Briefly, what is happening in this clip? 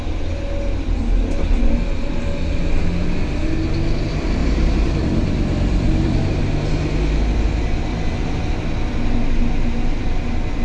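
Inside a Scania K320UB city bus under way: its rear-mounted nine-litre five-cylinder diesel runs with a steady low rumble, the engine note rising and falling as the bus speeds up and slows.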